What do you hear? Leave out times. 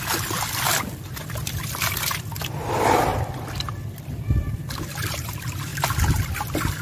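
A sand-cement block crumbled by hand over a tub of water: gritty crunching and crackling as pieces break away, with sand and crumbs trickling and splashing into the water.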